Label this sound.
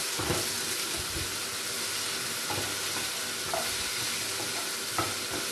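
frying food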